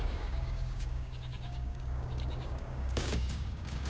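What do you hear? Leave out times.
Sheep bleating several times over a low, steady drone.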